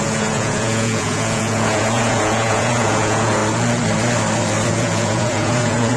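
Portable mosquito fogging machine running, a steady, loud drone with an even buzz as it puffs out dense insecticide fog.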